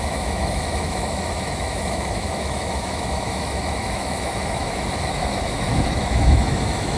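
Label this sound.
fuel pump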